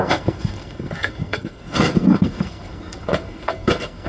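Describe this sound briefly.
Metal shovel blade scraping and digging into soil and snow in irregular sharp strokes.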